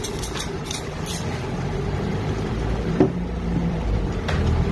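Chicken cooking in a pot on a stovetop: a steady low hum under a faint hiss, with a run of sharp clicks or crackles in the first second and a half and single clicks about three and four and a half seconds in.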